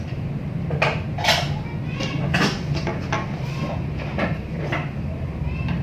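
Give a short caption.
Coloured pencils being handled and set down on a tabletop: irregular light clicks and taps.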